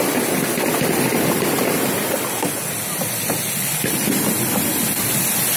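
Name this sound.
water fountain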